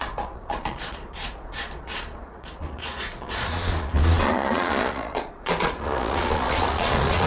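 Socket wrench ratcheting in quick clicks, about three to four a second, as an 8 mm socket tightens the lock nuts on a microwave magnetron's mounting flange. About three and a half seconds in, a louder rubbing and scraping of the tool and metal comes in with a low rumble, then scattered clicks resume.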